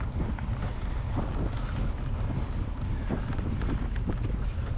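Steady low rumble of wind buffeting the microphone of a mountain bike ridden fast down a dirt singletrack, with scattered clicks and rattles from the bike over the trail.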